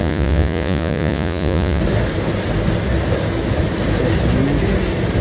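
Treadmill running with someone walking on it: a steady rumble of the motor and the belt under the steps.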